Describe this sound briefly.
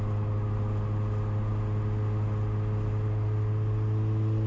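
Street-ported rotary engine of a big single-turbo Mazda RX-7, heard from inside the cabin, running at a steady cruise with a deep drone.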